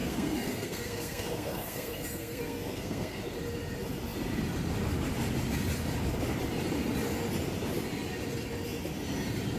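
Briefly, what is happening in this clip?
Intermodal freight cars, piggyback trailers and doublestack container cars, rolling past at close range: a continuous heavy rumble of wheels on rail with scattered clicks and thin, wavering wheel squeals.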